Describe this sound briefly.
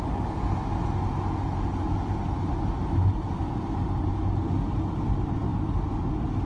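Steady road noise inside a car cruising at highway speed: a low, even rumble of tyres and engine.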